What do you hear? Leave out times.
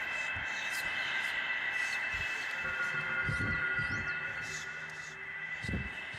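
Film soundtrack: a steady high-pitched drone made of several held tones, with short low thumps at irregular intervals underneath.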